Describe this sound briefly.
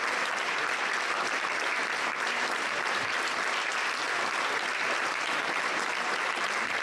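Theatre audience applauding: dense, steady clapping that keeps an even level throughout.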